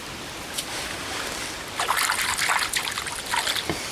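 Shallow stream water trickling softly over sand and stones, with a run of small irregular clicks and crackles from about halfway through.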